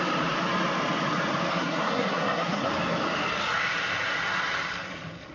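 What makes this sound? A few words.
hose water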